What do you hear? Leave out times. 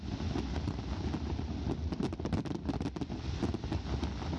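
Fireworks display at full barrage: many aerial shells bursting in rapid succession, their bangs running together into a continuous din with crackling, with no let-up.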